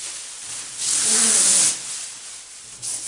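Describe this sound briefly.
Several short, uneven bursts of work noise.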